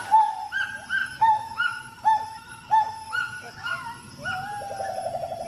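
Gibbon calling: a run of short whooping notes that rise at their start, about two a second, with a long note and a fast trill near the end.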